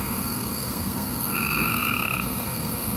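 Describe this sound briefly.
Frogs calling with long, even trills.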